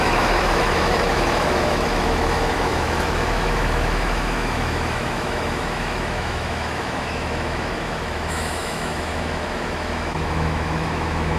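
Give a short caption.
GWR Class 166 Turbo diesel multiple unit running past the platform.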